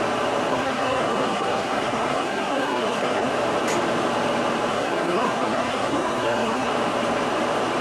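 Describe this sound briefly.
Inside a stationary Isuzu Erga Hybrid city bus: a steady hum of ventilation fans and running machinery, with several fixed tones.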